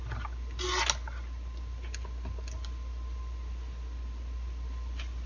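Power cord being handled and its plug pushed into the socket to power up the radio: a brief rustling scrape about half a second in, then a few faint clicks, over a low steady hum. A faint steady high whine begins just after the scrape.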